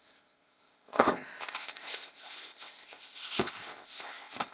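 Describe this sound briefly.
Cardboard packaging being handled.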